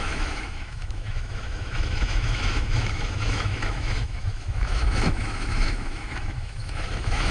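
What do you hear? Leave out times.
Wind buffeting an action camera's microphone as a heavy low rumble, with snow hissing and scraping under a rider's edges on a groomed slope, swelling and fading with each turn.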